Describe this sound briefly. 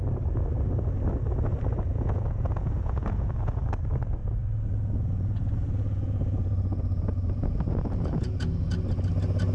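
Honda Transalp 700's V-twin engine running under way, heard from the rider's helmet camera with road and wind noise.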